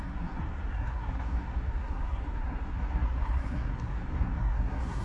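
A car engine idling, a steady low rumble with no separate events.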